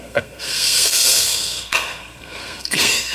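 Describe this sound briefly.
A man chuckling in short bursts.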